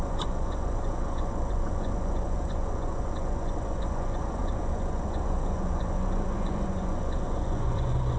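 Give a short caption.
Car idling while stopped in traffic, heard from inside the cabin as a steady low rumble.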